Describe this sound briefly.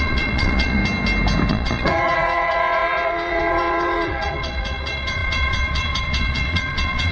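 Grade-crossing bell ringing rapidly and evenly as a diesel locomotive approaches over a low rumble.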